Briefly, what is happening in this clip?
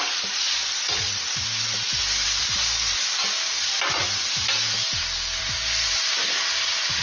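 Seasoned diced meat sizzling on a hot flat-top griddle while it is stirred.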